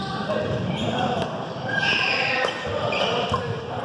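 Badminton rally on a hardwood gym court: several sharp racket hits on the shuttlecock and short, high squeaks of sneakers on the floor, echoing in a large hall.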